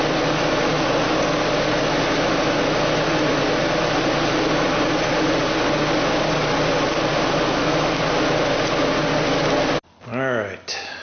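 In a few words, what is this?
fan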